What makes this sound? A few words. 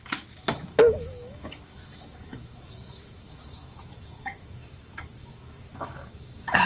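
medicine cabinet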